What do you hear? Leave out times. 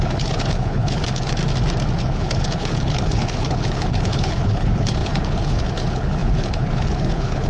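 Hurricane-force Bora wind storm on the sea front: a steady roar of wind, rain and rough surf, with many short crackles of gusts and rain hitting the microphone.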